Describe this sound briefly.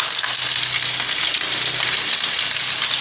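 Shrimp frying in hot oil in a frying pan: a steady sizzle full of small crackles, with the light knocks and scrapes of a utensil turning them.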